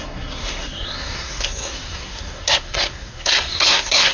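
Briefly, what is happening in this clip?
Electric RC buggy being handled: a series of sharp clicks and knocks as the car is picked up by its wing and set down on the asphalt.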